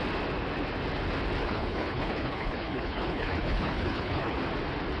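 New York City Subway R142 train rolling into the station alongside the platform: a loud, steady rumble of its wheels on the rails.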